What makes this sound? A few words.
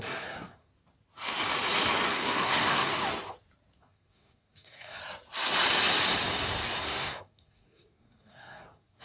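blowing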